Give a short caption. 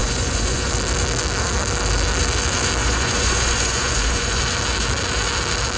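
MIG welding arc from a Miller Deltaweld 500 set to about 615 amps and 23.5 volts, running as one steady, unbroken hiss and buzz while a bead is laid.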